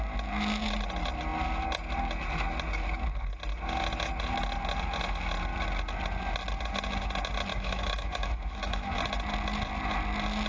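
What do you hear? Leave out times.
Onboard sound of a Caterham Seven racing: its four-cylinder engine running hard, the pitch stepping up and down several times, over a steady low rumble of wind on the microphone of the open car.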